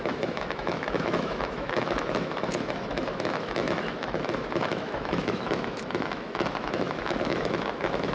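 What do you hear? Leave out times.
Aerial fireworks display: a continuous, dense barrage of shell bursts and crackling with no break.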